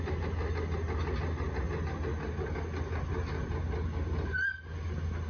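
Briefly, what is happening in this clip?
Hyundai R230L tracked excavator's diesel engine running steadily with a deep hum while the machine swings its upper structure and works its boom and arm.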